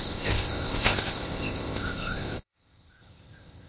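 Crickets chirping in a steady, shrill trill, with a few soft clicks in the first second or so. The sound cuts off abruptly about two and a half seconds in, then returns much fainter.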